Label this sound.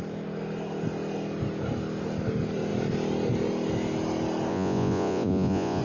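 engine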